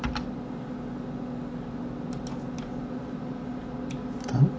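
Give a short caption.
A few scattered computer keyboard keystrokes and mouse clicks, used to operate 3D-modelling software, over a steady low electrical hum.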